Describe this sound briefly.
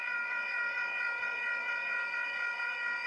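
Railroad crossing warning bell ringing rapidly and steadily at an activated crossing with its gates down. The uploader describes the crossing as malfunctioning over and over.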